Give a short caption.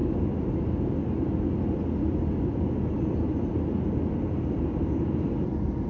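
Steady cabin noise of an Airbus A320 on approach, heard inside the cabin over the wing: a low rumble of airflow and its IAE V2500 engines, with a faint steady tone.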